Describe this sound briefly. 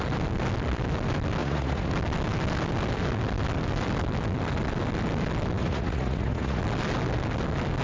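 Honda NC700X parallel-twin motorcycle at road speed: loud, steady wind rush on the microphone over the engine and road noise.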